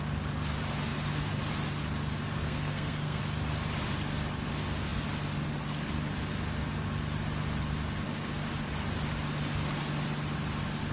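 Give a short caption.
A motorboat engine running at a steady speed, a constant low hum, under the rush of wind and water.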